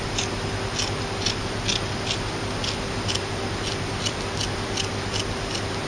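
Kitchen shears snipping through the scaly skin of a tilefish along the fin line, a steady run of short snips about two a second that stops about five and a half seconds in.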